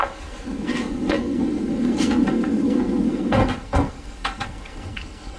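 Knocks and thumps of a small child climbing onto a wooden table, his hands and sneakers bumping the tabletop several times. The loudest thump comes about three and a half seconds in, as he gets his feet up onto the top.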